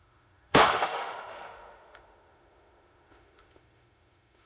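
A single shot from a Hi-Point 9mm pistol, a sharp report about a second in that echoes and dies away over about a second and a half.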